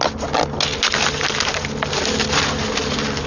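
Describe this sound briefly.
Clear plastic wrapping and its printed label being peeled off a thin plastic chopping board and crumpled in the hand: irregular crinkling and crackling.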